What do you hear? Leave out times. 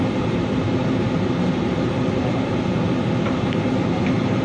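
CEM Discover-S microwave digestion system running a heating program at 200 W: a steady fan whir with a low hum, and a few faint ticks.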